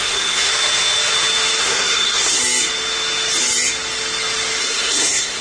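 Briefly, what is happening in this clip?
A power tool running steadily throughout.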